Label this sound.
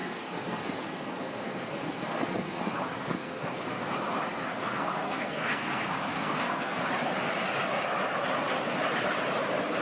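jet aircraft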